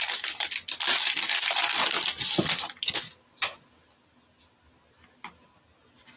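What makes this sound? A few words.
card pack wrapper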